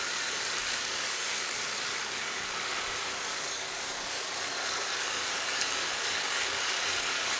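2008 Saab 9-3 2.0 turbo four-cylinder engine idling steadily. It idles smoothly despite a stored random misfire code; the mechanic feels no misfire and suspects a software glitch.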